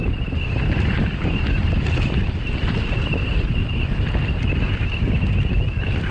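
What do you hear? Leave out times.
Wind rushing over the microphone and knobby tyres rolling over a dirt trail as a Propain Tyee mountain bike descends, with a steady high tone underneath.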